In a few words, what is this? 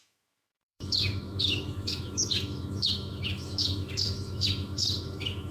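rooster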